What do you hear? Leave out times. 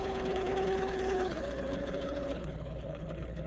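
Axial SCX10 III RC crawler's 2300kv electric motor and gearbox whining as it crawls over rock.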